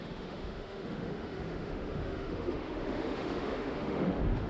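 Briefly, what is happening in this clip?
Ocean surf washing against the rocks below, with wind blowing across the microphone.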